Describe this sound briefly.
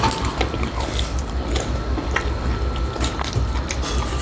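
Two people eating with their hands at close range: chewing and mouth sounds, with many small scattered clicks and taps of fingers and food on metal plates, over a steady low hum.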